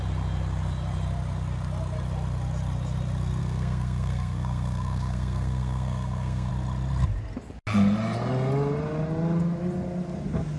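Ferrari 458 Speciale A's V8 idling steadily. Then, after a cut, a V12 Ferrari pulls away on the road, its engine note rising as it accelerates, with a second rise after a shift.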